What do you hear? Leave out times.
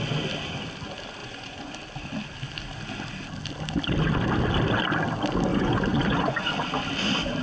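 Scuba diver's breathing heard underwater.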